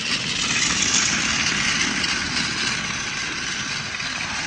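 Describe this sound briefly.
Plarail Emily battery-powered toy train running on its plastic track.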